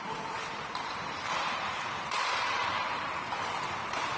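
Hockey game sound in a rink: a noisy crowd and rink din that swells suddenly twice, about one and a half seconds in and again just past two seconds, with a sharp click about a second in.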